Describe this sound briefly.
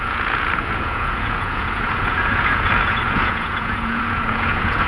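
Car driving slowly along a narrow wet village lane, heard from inside the car: the engine running low under a steady hiss of tyres on the wet road surface.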